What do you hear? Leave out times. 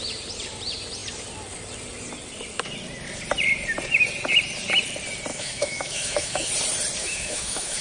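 Sliced onions frying with a sizzle in a clay pot over a wood fire, stirred with a wooden spatula.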